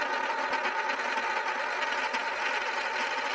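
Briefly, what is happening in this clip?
Metal Beyblade Burst Dynamite Battle disc spinning on its rim on a wooden table, a steady whirring rattle like a spun coin, starting a moment in. It shows the disc's long spin-out, the 'life after death' it is built for.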